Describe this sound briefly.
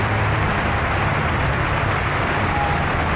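Steady heavy rain, an even hiss, over a low droning hum, with a couple of faint short tones drifting in now and then.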